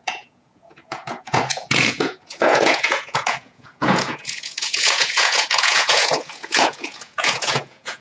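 Trading-card packaging being handled and torn open by hand: irregular crinkling and tearing of wrappers and cardboard, with a longer continuous rustle between about four and six and a half seconds in.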